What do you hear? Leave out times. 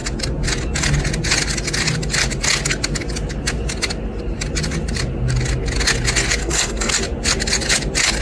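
A 3x3 Rubik's Cube being solved by hand: quick runs of plastic clicking as its loose, smooth-turning layers are twisted.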